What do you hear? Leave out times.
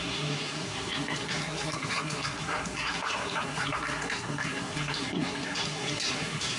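Carbonated ginger beer poured from a glass bottle into copper mugs over ice, with fizzing, crackling and dripping. Two sharp clinks stand out.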